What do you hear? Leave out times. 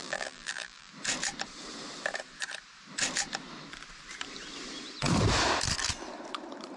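1920-made Winchester Model 1897 12-gauge trench shotgun being handled: scattered metallic clicks and clacks as shells are loaded and the slide action is worked.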